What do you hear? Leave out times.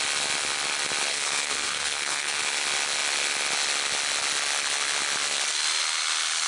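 Einhell TH-RH 800E electric rotary hammer drilling into stone.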